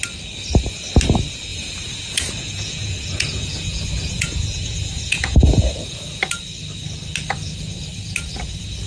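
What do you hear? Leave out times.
Steady high-pitched insect chirring, like a cricket chorus.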